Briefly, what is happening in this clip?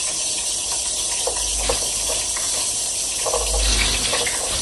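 Hot oil sizzling in a frying pan as egg-and-flour-coated pieces of white fish fry.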